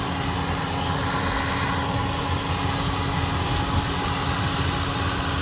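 Yanmar AW82 combine harvester, fitted with a Kubota DC95 header, running steadily while cutting ripe rice: a constant engine and machinery drone with a steady hum.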